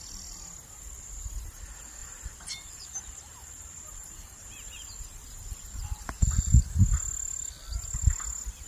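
Steady high-pitched insect trill, breaking into regular pulses in the second half, with faint short bird chirps. About six seconds in, loud low thumps and rumbles on the microphone take over as the loudest sound.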